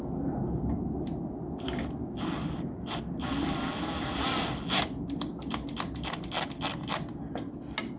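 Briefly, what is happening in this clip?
Milwaukee M18 cordless drill with a flexible extension driving at a screw.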